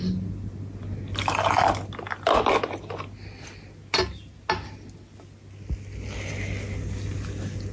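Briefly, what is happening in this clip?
Thick hot jam being ladled from a stainless steel pot into glass jars through a plastic funnel: the ladle scoops and knocks, and the jam plops and squelches in irregular bursts. A low steady hum sits underneath.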